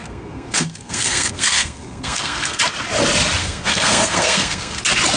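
Gritty scraping and crunching of concrete being worked by hand, with three sharp knocks about two seconds apart. For part of it a hoe is pushing fresh concrete mix around in a wheelbarrow.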